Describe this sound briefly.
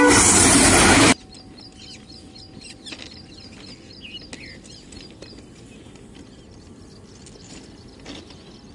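Indian diesel locomotive horn sounding two loud blasts.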